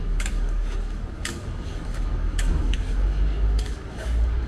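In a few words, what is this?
footsteps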